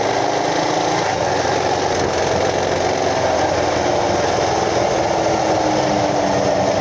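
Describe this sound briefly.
Kawasaki KLR650's single-cylinder engine running while riding, its note rising and falling as the revs change, over steady wind and road noise.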